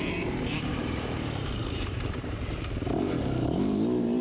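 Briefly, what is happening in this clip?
65cc two-stroke youth motocross bikes revving hard on a dirt track. The engine pitch climbs and drops over and over with each gear and throttle change, and at times two or more engines overlap.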